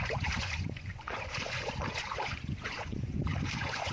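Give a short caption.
Hands digging and pressing into waterlogged sand and mud at the edge of a shallow puddle, feeling for fish buried in it.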